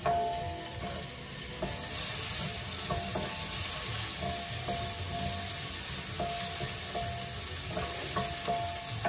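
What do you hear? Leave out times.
Diced onion, garlic and ginger sizzling in hot oil in a stainless-steel pan while a wooden spatula stirs them, scraping and now and then knocking against the pan.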